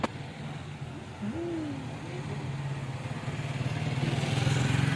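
A motor vehicle engine running steadily, growing louder over the second half and peaking near the end. There is a sharp click just after the start and a short rising-and-falling hoot-like tone a second in.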